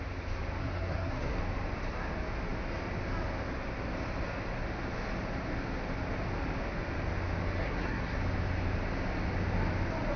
Hualien Station, Taiwan - walk in the Station
Through the underground passage to the platform, Sony PCM D50 + Soundman OKM II
Hualian City, Hualien County, Taiwan, 5 November